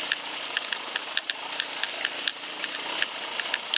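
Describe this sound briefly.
Dirt bike engine running as it rides down a rough, rocky trail.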